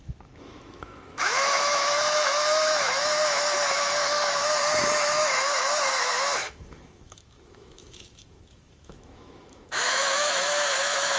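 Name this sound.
electric salt grinder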